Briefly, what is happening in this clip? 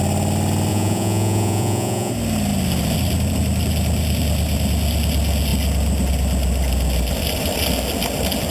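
Ford rat rod's engine pulling on the road, heard from beneath the front end.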